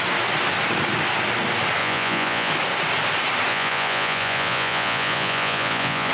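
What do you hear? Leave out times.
Model train cars rolling past close by on the layout's metal track: a steady, unbroken clattering rumble of small wheels and running gear.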